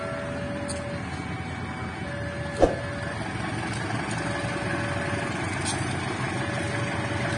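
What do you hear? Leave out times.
Level crossing warning alarm sounding a repeating two-note chime while a diesel-electric locomotive hauling a passenger train approaches, its rumble growing steadily louder.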